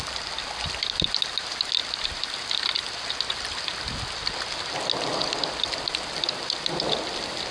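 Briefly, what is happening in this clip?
Irregular small wet clicks and splashes of water, bunched into short clusters, from a fox lapping at a shallow concrete water basin.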